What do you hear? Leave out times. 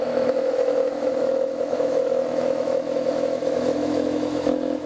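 Metabo HPT CR18DAQ4 18-volt cordless one-handed reciprocating saw running with a jigsaw blade, cutting through plywood: a steady buzzing motor note with the rasp of the blade in the wood.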